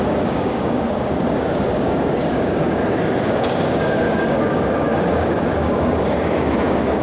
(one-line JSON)
{"title": "paris, musee du louvre, visitors", "date": "2009-12-12 13:34:00", "description": "in the museum, atmosphere of footsteps and voices of vistors in the grande galerie\ninternational cityscapes - topographic field recordings and social ambiences", "latitude": "48.86", "longitude": "2.34", "altitude": "46", "timezone": "Europe/Berlin"}